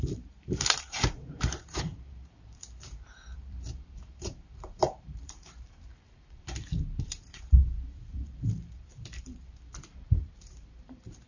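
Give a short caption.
Clear glitter slime with star sequins being pressed, stretched and pulled apart by hand, giving irregular sticky pops and crackles that come in clusters with quieter gaps between.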